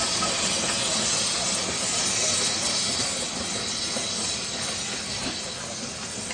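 Miniature 15-inch gauge steam locomotive hissing steadily as it runs slowly along the track, the hiss fading as it moves away.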